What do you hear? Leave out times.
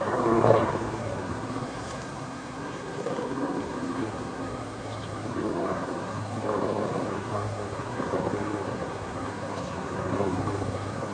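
Propeller drone of a Junkers Ju 52 trimotor's three radial engines flying overhead.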